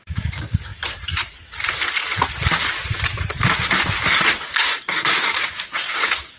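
Dry coconut palm fronds and husks rustling, crackling and snapping as green coconuts are twisted and pulled from the bunch by hand. It starts suddenly just after the beginning and dies down near the end.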